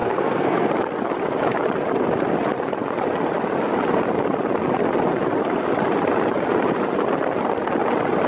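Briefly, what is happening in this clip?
Britânia Turbo B400 40 cm 130 W fan running at its maximum speed: a loud, steady rush of moving air.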